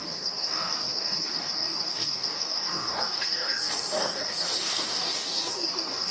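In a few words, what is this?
insects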